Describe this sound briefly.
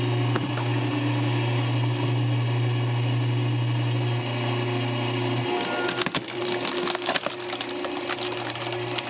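Vertical hydraulic log splitter at work.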